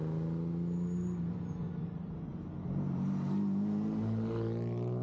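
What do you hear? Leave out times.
Classic saloon car's engine accelerating hard through a bend.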